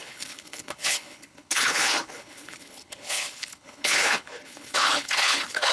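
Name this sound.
trowel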